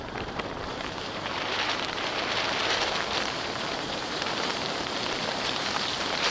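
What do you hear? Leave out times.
Wind rushing over the microphone of a motorcycle riding a gravel track, with tyre and engine noise underneath.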